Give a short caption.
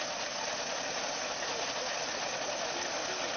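Piston engines of a large twin-engined biplane idling on the ground: a steady engine noise.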